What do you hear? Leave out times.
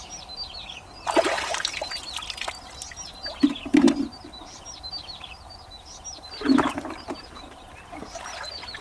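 Shallow water splashing and sloshing as mussels are gathered by hand from a muddy pond, with several louder splashes and knocks of shells handled at a plastic bucket.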